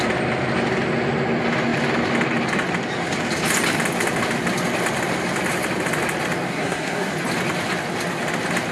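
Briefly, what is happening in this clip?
Scania single-deck bus with Wright Solar body, heard from a seat inside while it drives: engine and drivetrain running.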